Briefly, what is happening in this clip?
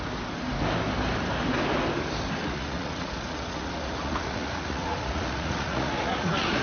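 Street traffic noise: a steady rumble of road vehicles.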